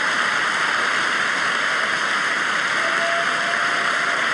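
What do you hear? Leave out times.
Large concert audience applauding, a steady, loud wash of clapping.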